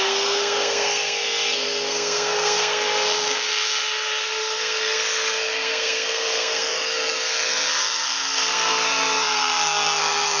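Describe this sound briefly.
Modified pulling tractor's engine running at a steady, fast idle.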